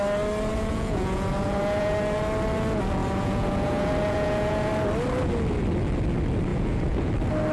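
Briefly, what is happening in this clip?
Twin-cylinder 250cc two-stroke superkart engine heard onboard at speed, holding steady revs.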